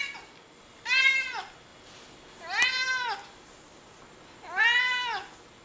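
Domestic cat meowing: a short call right at the start, then three long meows about two seconds apart, each rising and then falling in pitch.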